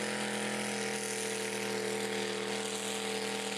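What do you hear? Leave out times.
Mud-racing 2001 Dodge Dakota pickup's engine revving up hard and held at high revs, wide open, as it ploughs through a mud pit.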